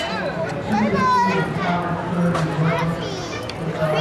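Mixed chatter of adults' and children's voices, none clear enough to make out as words, over a steady low hum.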